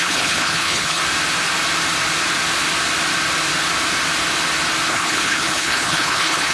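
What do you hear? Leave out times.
Sawmill machinery running steadily: the band saw and the hydraulic log carriage's motors, a constant mechanical hum with a few steady tones, as the carriage moves a log up toward the blade.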